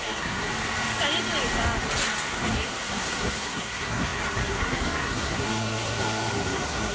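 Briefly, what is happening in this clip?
Motorboat engine running steadily, heard from inside the boat with rushing wind and water noise and a few sharp knocks.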